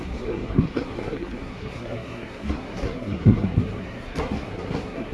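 A flat iron sliding and knocking along a folded fabric strip on a worktable, giving irregular dull thumps, the loudest about three and a half seconds in, over a faint steady hum.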